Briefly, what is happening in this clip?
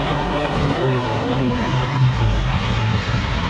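Ford Fox-body Mustang GT's 5.0-litre V8 running hard on a chassis dyno.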